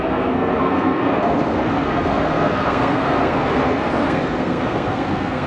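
Indian Railways electric locomotive hauling a fast train through a station without stopping: loud, steady running noise of wheels on the rails as it passes close by.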